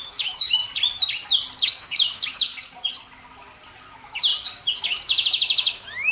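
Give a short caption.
Sanger (a small seedeater finch kept as a songbird) singing.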